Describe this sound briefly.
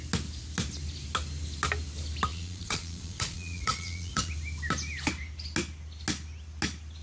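Birds chirping.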